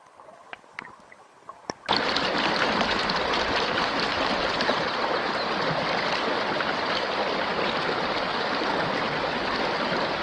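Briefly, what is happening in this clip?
Shallow rocky river flowing.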